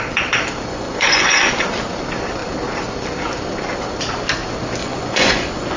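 Light metal clicks and clinks as the crank sprocket, washer and new crank bolt are fitted by hand on the crankshaft nose, then a louder sharp metallic clack about two-thirds through and a quick run of clicks near the end as a socket on a long wrench is set on the crank bolt.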